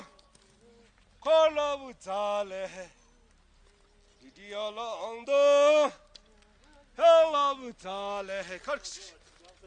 5HMP+7P Leh - Leh - Ladak - Inde
Leh - Ladak - Inde
Les semences ; fin de journée, un agriculteur, son fils et un attelage... est-ce un chant des semences ?
Fostex FR2 + AudioTechnica AT825
Leh District, Ladakh, India